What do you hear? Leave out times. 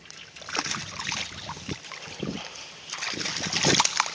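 A hooked bass splashing at the water surface as it is reeled in beside the boat and lifted out.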